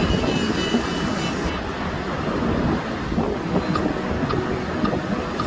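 Sea surf breaking and washing up a beach, a steady rushing noise, with wind buffeting the microphone.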